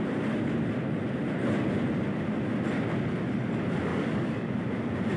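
Train running across a steel truss rail bridge, heard from a carriage window: a loud, steady noise of wheels on the rails.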